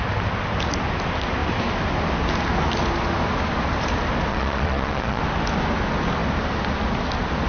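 Steady outdoor background rumble, with a few faint clicks scattered through it.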